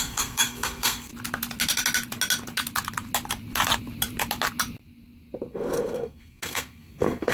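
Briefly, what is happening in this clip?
Metal spoon beating raw egg and rolled oats in a small bowl: quick repeated clinks against the bowl.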